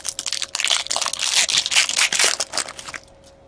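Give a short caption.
A foil trading-card pack being torn open by hand.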